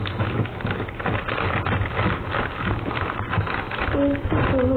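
Someone chewing sweets close to the microphone: a run of small crunching clicks, with a brief low pitched sound about four seconds in.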